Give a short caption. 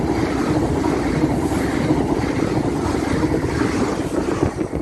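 Frecciarossa 1000 high-speed electric train passing through a station at speed.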